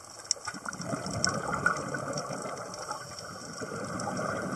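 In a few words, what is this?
scuba bubbles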